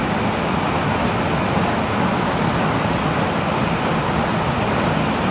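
Steady running noise of an N700A Shinkansen, heard inside the passenger cabin: an even rumble and rush with no distinct events.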